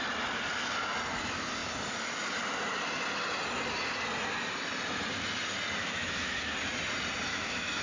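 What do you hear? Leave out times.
Electric-hauled container freight train passing close at speed.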